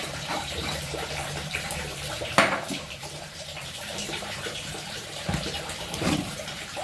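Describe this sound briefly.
Tap water running into a sink while dishes are washed by hand, with a few sharp clinks and knocks of dishes being handled.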